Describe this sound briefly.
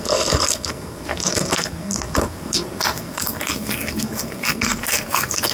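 Homemade glue slime being squeezed and kneaded between the hands, making many small, irregular clicks and crackles.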